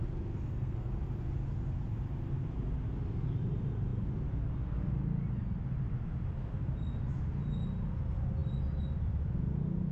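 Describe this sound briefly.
Busy road traffic: a steady rumble of passing cars and buses.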